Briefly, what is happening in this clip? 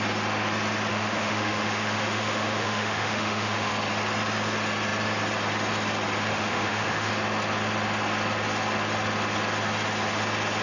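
John Deere 8100 tractor's six-cylinder diesel engine running steadily under load, driving a John Deere 946 discbine mower through standing hay, heard from inside the cab. An even drone that holds the same pitch and level throughout.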